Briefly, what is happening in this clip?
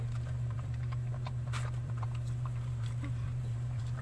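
A mother dog licking and nuzzling her newborn puppy, making scattered small wet clicks.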